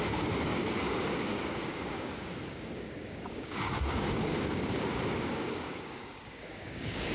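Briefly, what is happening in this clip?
Mediterranean surf.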